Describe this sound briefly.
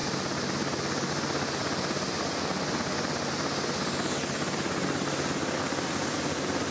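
BK 117 twin-turbine helicopter running on the ground with its rotors turning, a steady turbine whine and rotor noise as it waits on the pad before lift-off.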